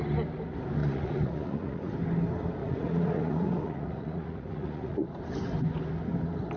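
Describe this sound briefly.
Sherp amphibious ATV's diesel engine running steadily, heard from inside its cab.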